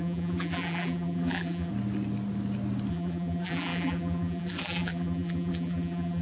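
Decorating sugar sprinkles scattered by hand over cake batter in a metal tin, giving a few short light clicks and rattles over a steady low electrical hum.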